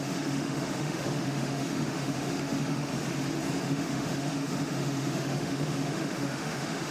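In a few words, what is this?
V8 engine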